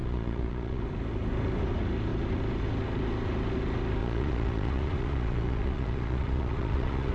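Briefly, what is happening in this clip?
Honda Super Cub C125's single-cylinder four-stroke engine and exhaust running while riding, with wind and road noise.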